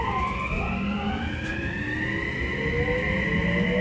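Mitsubishi IGBT VVVF inverter and traction motors of an Odakyu 3000-series (1st batch) train, heard from inside the car, whining as the train accelerates. Several tones climb steadily in pitch, with wavering tones in the first second or so, over a low rumble of the running gear.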